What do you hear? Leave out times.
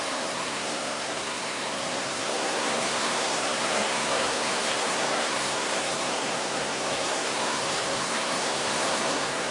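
Mountain stream cascading over boulders in small waterfalls: a steady, loud rush of water that swells slightly at times.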